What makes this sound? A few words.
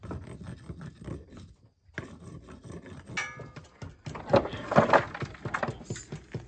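knocking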